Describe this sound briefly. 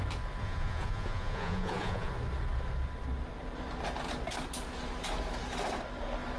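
Sony Betacam tape deck being loaded and started: a series of plastic clicks and clunks as a cassette slides into the slot and the transport buttons are pressed, over a steady hum.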